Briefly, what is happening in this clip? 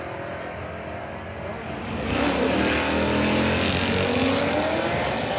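Drag-racing cars launching hard off the starting line, their engines climbing in pitch through the gears as they accelerate away down the strip. Three launches.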